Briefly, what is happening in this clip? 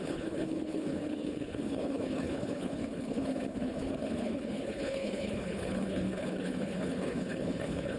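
Go-kart running at speed around an indoor track, recorded from a camera on the kart.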